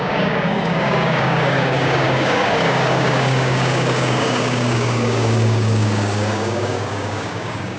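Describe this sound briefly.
Pilatus PC-12 single turboprop (Pratt & Whitney PT6A) climbing out at takeoff power and passing overhead.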